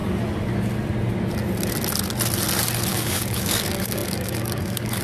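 Clear plastic produce bags crinkling as a hand handles bagged bok choy, starting about one and a half seconds in, over a steady low hum.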